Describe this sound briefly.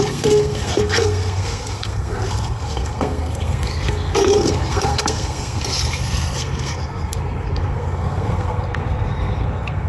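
Flat wooden paddle stirring corn kernels in a metal pot of wood-ash water: sloshing and scattered knocks of the paddle against the pot.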